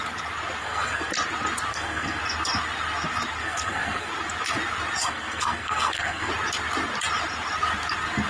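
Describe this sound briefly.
Close-up eating sounds of people eating rice and curry with their hands: irregular wet clicks and smacks of chewing and of fingers mixing rice on plates, over a faint steady hum.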